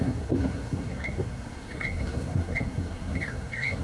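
Dry-erase marker squeaking against a whiteboard while writing: about ten short, faint squeaks at an uneven pace, with light taps of the marker tip.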